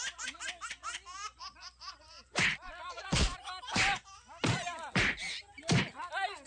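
Shrill vocal cries in quick short bursts. From about two seconds in, louder yells come about twice a second, each with a sharp smack or thud, as a boy is grabbed and held down in a staged scuffle.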